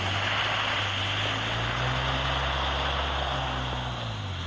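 Ford F-150 pickup's engine pulling under throttle as the truck drives away through mud and standing water, wheels throwing mud, over a steady hiss. The engine pitch rises a little mid-way, then eases and fades slightly near the end as the truck draws off.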